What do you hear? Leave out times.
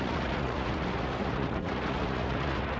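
Wind rushing over the microphone of a motorcycle moving at road speed, with the bike's engine running underneath.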